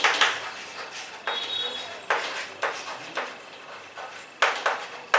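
Short scratchy writing strokes and taps, several sharp ones spread through the stretch, with a faint thin squeak about one and a half seconds in.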